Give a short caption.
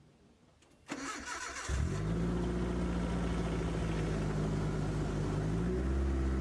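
Nissan Hardbody pickup: a few knocks and clicks from the cab.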